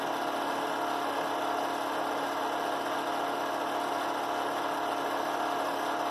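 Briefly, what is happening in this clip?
Cheap benchtop drill press running steadily, spinning a sharpening disc in its chuck for touching up a carbide end mill. A steady whine sits over the motor hum.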